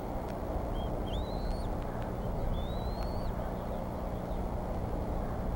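Steady low outdoor rumble with a bird's thin, high whistled calls over it: two calls that rise in pitch, each about half a second long, the first with a short note just before it.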